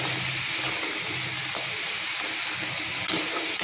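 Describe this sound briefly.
Seedai, small rice-flour dough balls, deep-frying in hot oil in a steel kadai on a low flame, with a steady sizzle and a few faint clicks. None of the balls are bursting.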